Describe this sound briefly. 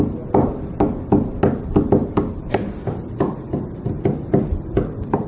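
Fingers tapping and drumming on a tabletop.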